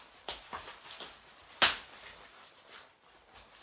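Scissors cutting packing tape on a cardboard box and the box's flaps being pulled open: a few short scrapes and clicks, with one sharp, loud crack a little under two seconds in.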